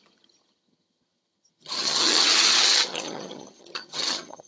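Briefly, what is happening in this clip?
Supercharged 2UZ-FE V8 of a lifted Toyota pickup revving in several bursts while driving through mud.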